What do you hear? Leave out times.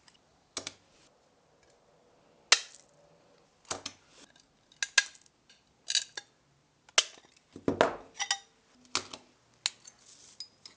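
Stained glass being cut and handled: an irregular run of sharp clicks, snaps and clinks as glass pieces are broken off with pliers and set down on the board.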